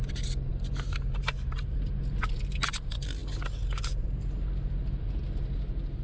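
A car driving along a town street, heard from inside: a steady engine and road rumble with a low hum. Through the first half there is a scatter of small clicks and rattles.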